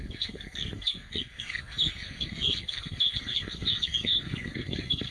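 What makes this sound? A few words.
purple martin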